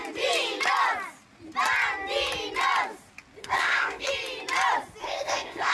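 A group of children and adult coaches shouting a rhythmic team cheer together, one loud call about every second.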